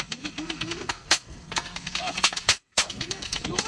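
Rapid, irregular gunfire cracking around a car, shots coming close together, with men's voices crying out inside the car in the second half. The sound drops out for a moment just before three seconds in.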